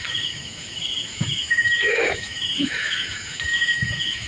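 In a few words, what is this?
crickets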